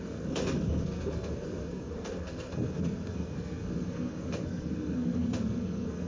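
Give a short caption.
NS ICM (Koploper) electric train running over station tracks, heard from inside the driver's cab: a continuous low rumble with scattered sharp clicks and knocks of wheels crossing rail joints and points.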